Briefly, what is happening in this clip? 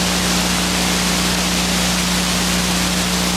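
Steady hiss with a low electrical hum under it and no programme sound: the noise of a blank stretch of videotape played back.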